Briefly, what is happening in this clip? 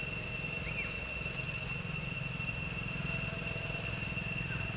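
Steady outdoor background of a low rumble under a high, unchanging whine.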